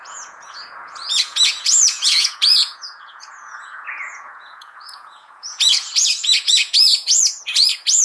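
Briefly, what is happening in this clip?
Brown-eared bulbul giving its loud, shrill "hiyo-hiyo" contact calls.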